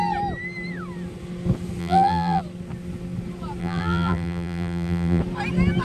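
Speedboat engine running with a steady hum under wind and water noise, as passengers shriek and laugh: a long high cry at the start, then short high cries about one and a half and three and a half seconds in.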